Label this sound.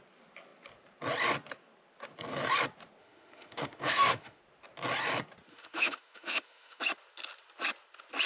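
chainsaw file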